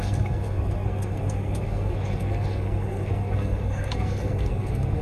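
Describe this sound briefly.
A person chewing a mouthful of Italian hoagie, with faint, irregular wet clicks and smacks, over a steady low hum.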